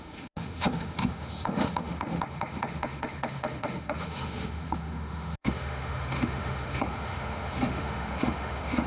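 Steel cleaver chopping on a wooden chopping board: a fast, even run of sharp chops, about five a second, in the middle, then slower, softer chops near the end as red chillies are chopped.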